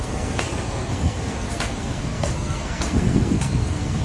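Footsteps on a paved walkway at a steady walking pace, about one step every 0.6 s, over a steady low rumble of outdoor wind and traffic.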